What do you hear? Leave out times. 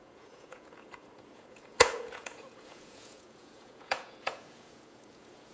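Hard plastic knocks and clatter as a mechanical keyboard with a snap-on plastic cover is handled and lifted out of its cardboard box.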